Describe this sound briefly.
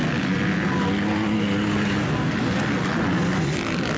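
Several motocross bike engines revving hard as bikes go through a dirt corner one after another. The pitch rises and falls continuously with overlapping engines, and there is no let-up.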